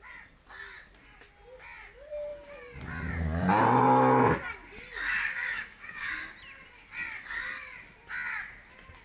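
Cow mooing once: one low call about a second and a half long, swelling to its loudest just before it stops.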